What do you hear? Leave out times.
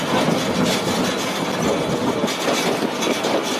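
Narrow-gauge heritage passenger train rolling along, heard from its open-sided car: a steady rumble and rattle of wheels on track with frequent clacks.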